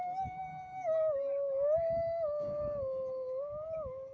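A dog howling: one long howl that wavers, sliding down and back up in pitch several times before breaking off near the end.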